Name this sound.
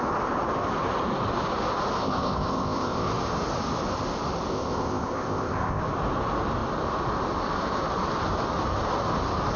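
ocean waves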